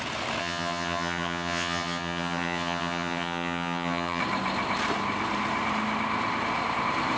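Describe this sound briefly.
Fire engine running at the pump under a steady rushing noise while it feeds a monitor water stream.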